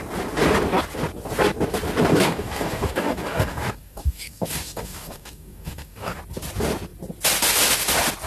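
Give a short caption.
Latex balloons being handled and pressed into a balloon garland: rubbing and soft knocks.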